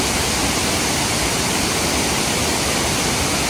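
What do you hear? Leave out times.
Steady rush of water, an even hiss with no gusts.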